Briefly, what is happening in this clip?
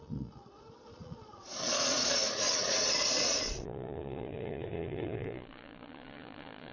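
Cut-together sounds of scale RC 4x4 trucks on rough ground.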